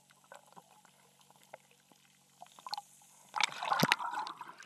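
Water heard underwater: faint scattered ticks at first, then loud bubbling and gurgling starting about three and a half seconds in.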